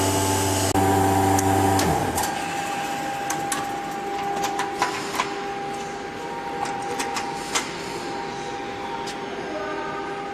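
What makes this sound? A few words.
membrane press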